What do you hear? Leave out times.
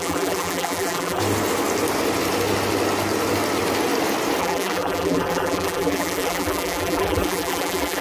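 Eggplant curry sizzling in a pan, a steady hiss, with a few light knocks of a wooden spatula stirring it in places.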